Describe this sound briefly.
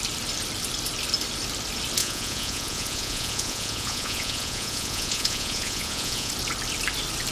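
Rainwater trickling and splashing down a pure copper rain chain of open links.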